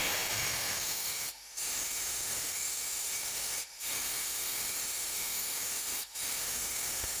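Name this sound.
angle grinder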